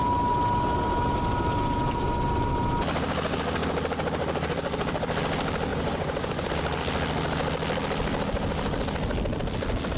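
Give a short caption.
Helicopter engine and rotor running steadily at close range.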